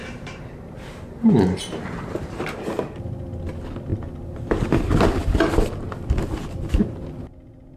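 A cardboard model-kit box being picked up and handled, with scrapes, rubs and sharp taps, busiest about five to six seconds in. There is a short wordless voice sound about one and a half seconds in, and the sound cuts off suddenly near the end.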